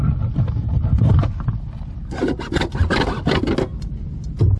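Scraping and rubbing against a plastic sump pit and the dirt around it as a hole saw is worked out of a freshly drilled hole: a knock about a second in, a run of short scrapes from about two to four seconds in, and another knock near the end.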